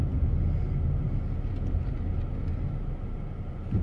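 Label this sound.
car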